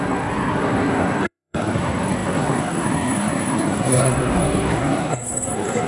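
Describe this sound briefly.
Steady city street traffic: cars and a bus passing.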